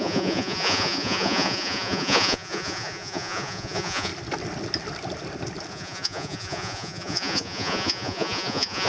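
Wind buffeting the microphone over the rush and splash of choppy water against a small sailboat's hull under sail. The sound eases a little about two seconds in.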